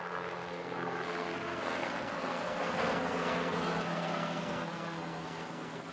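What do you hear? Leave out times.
A helicopter flying past.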